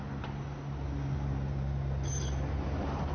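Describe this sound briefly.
City tram running along its track: a steady low rumble with a hum that shifts in pitch, swelling and easing.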